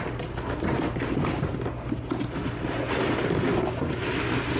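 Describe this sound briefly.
Cardboard shipping box being opened by hand: packing tape ripped off and cardboard flaps torn and scraped in a run of crackles and rasps.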